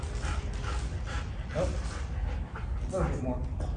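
German Shepherd giving a few short whines, two of them about two and three seconds in, over a steady low hum.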